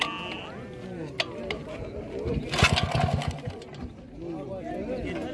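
The small engine of a motor water pump being pull-started: about two and a half seconds in it turns over in a quick run of pulses for about a second, then does not keep running.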